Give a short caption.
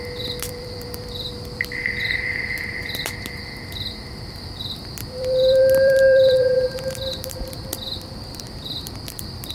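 Crickets chirping steadily.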